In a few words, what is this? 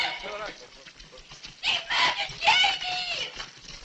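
scream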